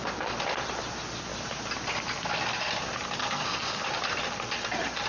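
Light, irregular clicking and rattling as a gas-powered lawn edger is wheeled across a driveway with its engine not running. A cluster of clicks comes in the first second, then scattered ones.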